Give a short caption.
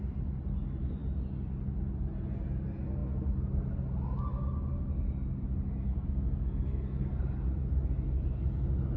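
New York City subway train approaching the station through the tunnel: a steady low rumble that grows slowly louder as it nears.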